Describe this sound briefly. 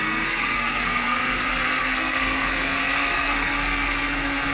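1995 Ski-Doo Grand Touring's two-stroke engine running steadily at cruising speed, heard from the rider's seat over a steady rush of noise.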